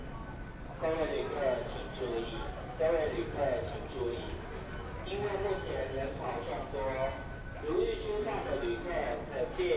Taipei Main Station, Taiwan - Crowds
Very many people at the station, Very many people ready to participate in the protest
Zhongzheng District, Taipei City, Taiwan, 30 March, ~15:00